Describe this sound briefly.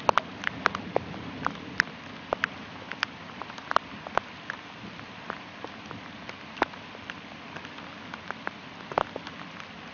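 Steady rain falling, with many sharp, irregular drop hits close to the microphone over a constant hiss.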